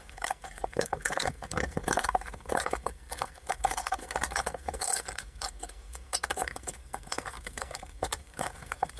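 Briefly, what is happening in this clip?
Pliers and metal fittings clicking, scraping and clinking against the thin, rusty steel shell of an old helmet as the liner's bent tabs are pried out; the shell rings faintly under the rapid clicks. A couple of heavier knocks come later.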